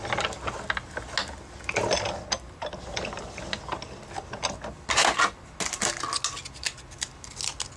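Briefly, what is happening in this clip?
Clicks, taps and plastic clatter as acrylic cutting plates, a metal snowflake die and glitter cardstock are handled on a hand-cranked Sizzix Big Shot die-cutting machine. The plate sandwich is cranked through the machine's rollers.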